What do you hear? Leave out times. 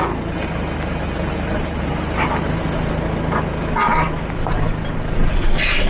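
A backhoe running and digging with its bucket, steady engine sound with loud scraping of soil and rock in surges.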